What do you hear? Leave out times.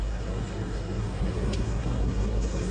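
Steady low outdoor rumble.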